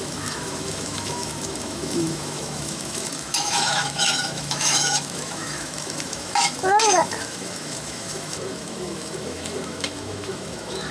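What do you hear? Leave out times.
Masala-coated raw plantain slices sizzling in oil on a wide shallow iron pan, a steady frying hiss.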